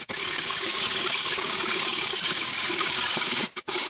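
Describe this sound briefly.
Hand hacksaw cutting through a bar of O1 tool steel clamped in a vise, a steady rasping of the blade on the metal.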